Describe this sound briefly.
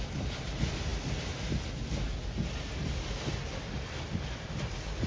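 Hurricane Debby's wind and driving rain: a steady rush of noise with frequent low, gusty buffets of wind on the microphone.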